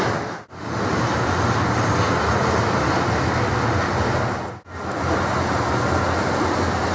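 Model railway locomotives running on a layout: a steady whir of small electric motors and wheels rolling on track, cutting out briefly twice, just under half a second in and about four and a half seconds in.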